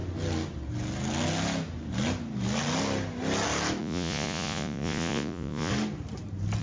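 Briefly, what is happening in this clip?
A tube-frame off-road buggy's engine revving up and down over and over as it climbs a steep dirt hill.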